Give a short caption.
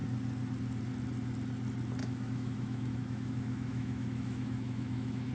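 Steady low mechanical hum, unchanging throughout, with a few faint scattered pops from chicken livers simmering in sauce in a stainless steel pan.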